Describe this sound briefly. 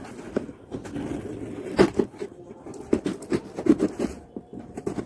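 A knife blade scratching and slitting open a parcel's wrapping, with irregular scrapes and small ticks.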